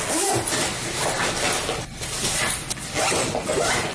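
Bag zippers being pulled in several quick zips, with rustling of the bag fabric as the bags are handled and packed.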